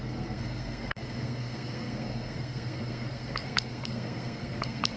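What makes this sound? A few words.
hum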